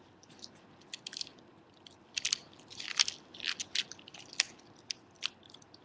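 Small dog gnawing and chewing on a knotted chew bone: faint, irregular clicks and crunches, sparse for the first two seconds and coming thickest in the middle.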